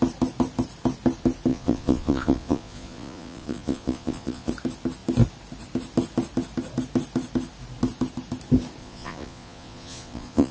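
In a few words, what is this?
coloured pencil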